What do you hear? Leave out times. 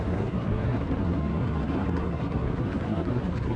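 Onboard sound of a single-seater race car's engine under load at racing speed, its pitch climbing slowly through long pulls, with wind noise on the microphone.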